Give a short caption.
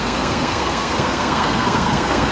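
Steady road traffic noise, a continuous low rumble of passing and idling vehicles.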